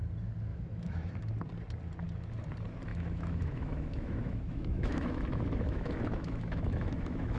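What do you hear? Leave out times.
Mountain bike rolling fast over dirt and gravel: continuous tyre rumble with wind buffeting the microphone.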